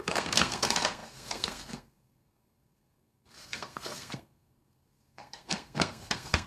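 Flour being added to soft cottage-cheese dough by hand: a dense run of rapid clicking and rustling for over two seconds, a short soft rustle about three seconds in, then hands pressing the dough on the tabletop with light knocks near the end.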